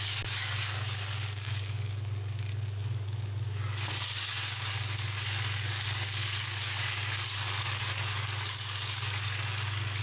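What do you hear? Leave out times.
Dosa batter sizzling on a hot dosa tawa as it is poured and spread in circles with a ladle.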